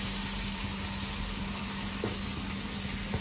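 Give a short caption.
Small masala-coated pallathi (orange chromide) fish frying in hot oil with curry leaves in a small pan, giving a steady sizzle, with a faint steady hum underneath.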